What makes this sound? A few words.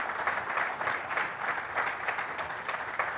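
audience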